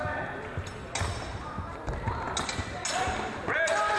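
Steel training longswords striking and clashing several times, each hit leaving a short metallic ring, with the hardest clash near the end. Short voices or shouts come between the hits.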